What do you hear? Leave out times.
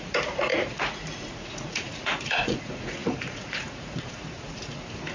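A serving spoon clinking and scraping against dishes and a plate as food is dished up.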